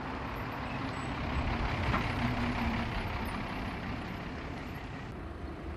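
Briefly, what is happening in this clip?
Road traffic passing: vans, cars and lorries.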